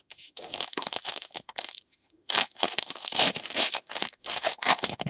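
Foil trading-card pack wrappers being torn open and crinkled by hand. The crackling comes in two stretches, with a short pause about two seconds in.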